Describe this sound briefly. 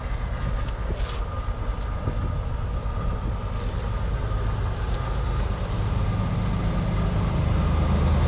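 CSX freight train led by GE diesel locomotives approaching and passing at about 36 mph.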